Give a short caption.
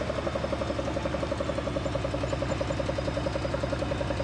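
Caterpillar E140 hydraulic excavator's diesel engine running steadily while the machine digs and dumps soil.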